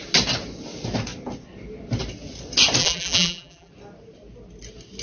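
Light clicks, then two sharp plastic knocks about three seconds in, from handling the tool bag's telescoping pull handle.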